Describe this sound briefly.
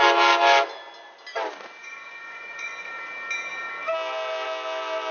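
Locomotive air horn sounding.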